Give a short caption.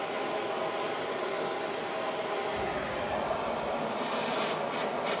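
Hand-held propane torch burning with a steady hissing rush of flame.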